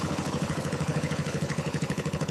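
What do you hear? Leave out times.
Modified riding lawn mower's engine running loud and continuous as it drives through mud, its note wavering up and down with the load.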